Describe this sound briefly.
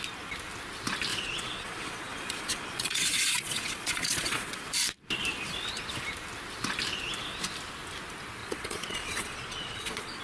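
Hands and boots working in wet mud and muddy water: squelching, splashing and scraping.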